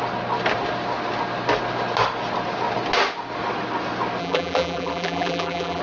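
Sharp clicks and snaps as the case of a Sony VAIO VGC-JS240J all-in-one computer is worked apart by hand, with its back cover being pulled away. Two louder snaps come about two and three seconds in, with lighter clicks scattered between.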